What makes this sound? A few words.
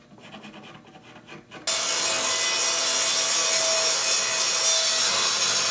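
workshop tools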